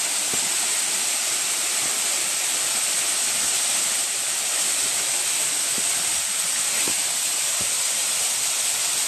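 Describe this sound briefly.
Small waterfall rushing steadily as its water cascades over rocks.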